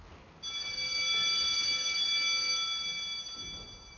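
A bell struck once about half a second in, ringing with several clear high tones that slowly fade away over the next few seconds.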